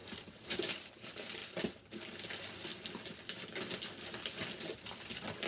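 Plastic packaging of medical supplies crinkling and rustling as they are handled and sorted, with small knocks, in irregular bursts that are louder in the first couple of seconds.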